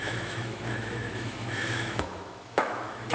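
A sledgehammer knocking in quick succession: three sharp knocks about half a second apart, the middle one loudest, starting about two seconds in.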